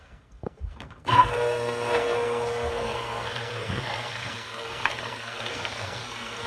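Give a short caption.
A few light knocks.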